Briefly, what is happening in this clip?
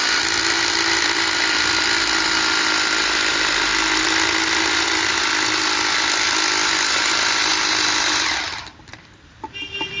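Electric core drill running steadily as its core bit cuts wet into a concrete slab.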